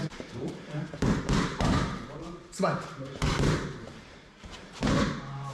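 Boxing gloves punching focus mitts: a series of sharp smacks, several in quick pairs, as combinations land on the pads, with a coach calling out the combination numbers.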